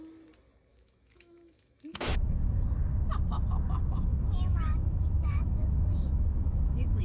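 Loud, steady low rumble of a moving car heard from inside the cabin, starting abruptly about two seconds in with a sharp click at the cut; before it, only soft voices in a quiet room.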